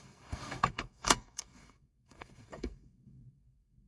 Sound effects > Vehicles
Seatbelt In, Out
Seatbelt being put in, then taken out; Metal clicking and locking, fabric sliding against fabric, objects tumbling. Recorded on the Samsung Galaxy Z Flip 3. Minor noise reduction has been applied in Audacity. The car used is a 2006 Mazda 6A.
car, car-interior, lock, pull, release, safety, seatbelt, vehicle